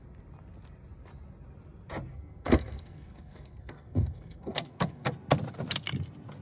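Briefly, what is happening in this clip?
A large cardboard shipping box being unpacked by hand.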